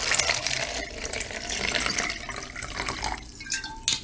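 Water running into a plastic bucket, filling its bottom, easing off about three and a half seconds in, with a couple of light knocks near the end.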